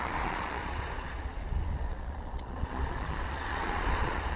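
Small waves breaking and washing over a shingle beach, the wash swelling and easing, with wind rumbling on the microphone.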